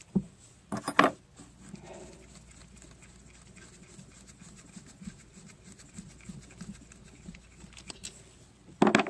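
Light clicks and scrapes of hand work on an ignition coil: an Allen wrench backing out the coil's hold-down screw, then the coil being worked out of its spark plug well. Two louder clacks stand out, one about a second in and another near the end.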